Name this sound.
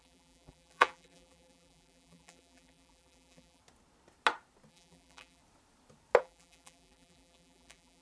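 footsteps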